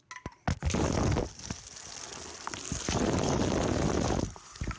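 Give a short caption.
Shower water spraying straight onto a phone's microphone.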